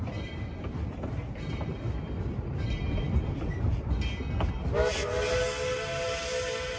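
Steam train rumbling along with faint clicking from the wheels on the rails, then about five seconds in the locomotive's steam whistle starts, a steady blast of several tones that bends up slightly as it opens.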